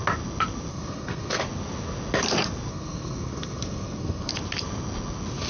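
Scattered clicks, taps and light rustles of hands handling small objects and a charger cable on a tabletop, over a steady background hiss. The loudest is a short cluster of clicks about two and a half seconds in, with a brief rustle near the end.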